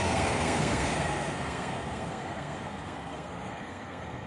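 GWR Class 800-series Intercity Express Train passing at speed. The rushing wheel and air noise fades steadily from about a second in as the rear of the train draws away.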